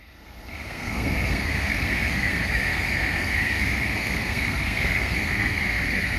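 Tokaido Shinkansen N700-series bullet train passing at high speed. Its rush builds over about the first second, then holds loud and steady with a high hiss as the cars go by.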